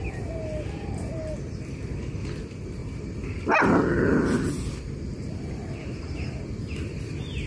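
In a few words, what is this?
dog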